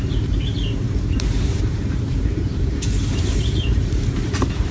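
Outdoor ambience: a steady low rumble with a few faint bird chirps and an occasional small click.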